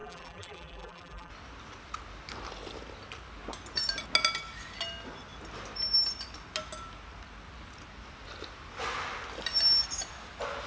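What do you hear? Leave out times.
Metal spoons and forks clinking and scraping against ceramic soup bowls while people eat: scattered light clinks.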